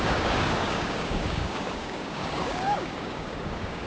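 Ocean surf washing up over a sandy beach. It is louder for the first second and a half, then eases. Wind is on the microphone.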